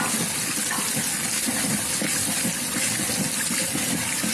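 Liquid sloshing and gurgling in a large aluminium cooking pot as a long metal ladle stirs it, with a couple of sharp knocks of the ladle against the pot in the first second.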